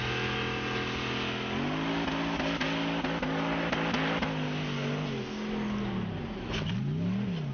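Hill-climb buggy's engine running hard under full throttle up a steep sand slope. Its pitch jumps up about two seconds in and holds with brief dips, then it revs up and down sharply several times near the end.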